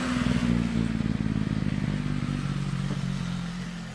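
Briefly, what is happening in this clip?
2017 Suzuki GSX-R1000 inline-four, with stock header, catalytic converter and Yoshimura slip-on, winding down on a chassis dyno after a full-throttle pull.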